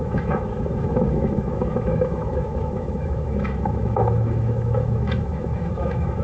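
Low steady hum and hiss with a few faint scattered clicks, one sharper click about four seconds in: the background noise of an old archival film soundtrack.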